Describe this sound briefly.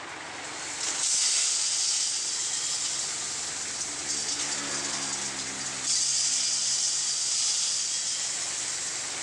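Crushed stone sliding and pouring out of a small dump truck's raised tipper bed onto a pile, a steady gravelly hiss, over the truck's engine running steadily.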